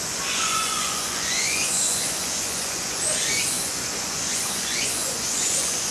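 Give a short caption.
Steady chorus of insects.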